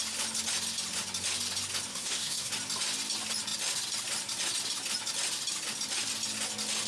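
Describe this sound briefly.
Homemade mulch-film hole-punching machine running, its mechanism clattering with rapid, irregular metallic clicks and rattles over a faint low hum from its small electric gear motor.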